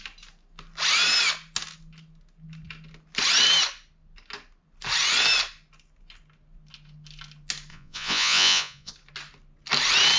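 Cordless drill-driver backing screws out of a POS terminal's metal housing: five short bursts of motor whine, each spinning up and winding back down, with light clicks of handling between them.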